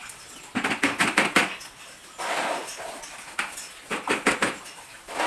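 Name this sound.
pig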